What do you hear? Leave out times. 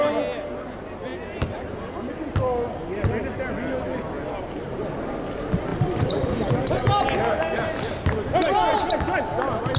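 A basketball bouncing on a hardwood court.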